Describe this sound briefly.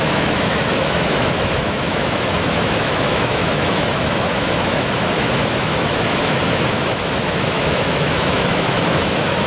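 Horseshoe Falls at Niagara.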